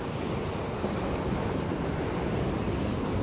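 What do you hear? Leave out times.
Sea surf breaking and washing over rocks, a steady rushing noise, with wind buffeting the microphone.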